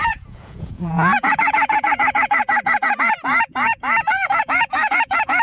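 Snow goose honks: a rapid, steady string of high calls, about five a second, starting about half a second in.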